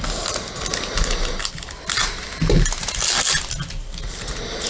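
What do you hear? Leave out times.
Foil wrapper of a trading card pack being opened by hand: a series of short crinkling rustles and rips.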